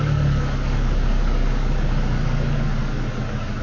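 Nissan Navara's engine idling steadily just after being started, running smoothly, 'like clockwork'. The idle eases down a little about three seconds in.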